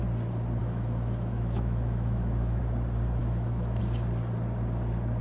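Steady low mechanical hum of a room air conditioner running, with a few faint clicks from eating.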